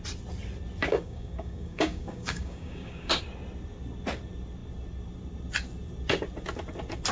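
Sharp plastic clicks from pressing the buttons on an Optoma HD180 projector's top keypad, scattered at first and then several in quick succession near the end. The keypad does not respond, which the repairer puts down to a damaged or unplugged keypad cable.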